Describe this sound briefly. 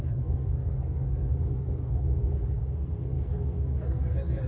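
Cabin noise of an ATR 72 turboprop on its landing rollout: a steady, loud, low drone from the engines and propellers.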